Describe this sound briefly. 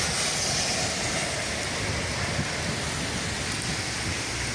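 Heavy rain pouring down and splashing on pavement, a steady rushing hiss.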